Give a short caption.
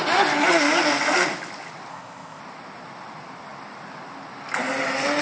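Electric remote-control speedboat's motor whining under throttle, its pitch wavering.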